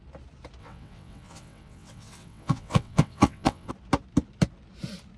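Plastic salad-dressing bottle slapped on its end with the palm to work the dressing out: a quick run of about nine sharp thumps, about four a second, a little past halfway.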